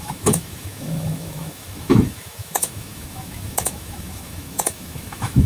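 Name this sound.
clicks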